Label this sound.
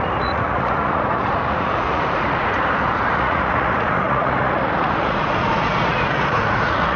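jet engine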